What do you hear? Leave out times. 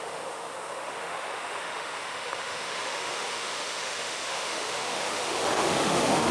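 Sea waves breaking and washing up on a beach.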